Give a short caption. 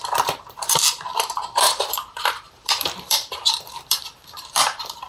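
Irregular metallic clicks and clinks of a screwdriver working a small screw out of a metal antenna plate, with the loose metal parts handled on the bench. A faint steady high tone runs underneath.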